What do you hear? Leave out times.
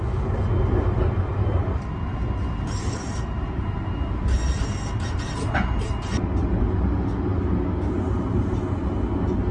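Sunrise Seto sleeper train (285-series electric train) running, a steady low rumble heard from inside the carriage.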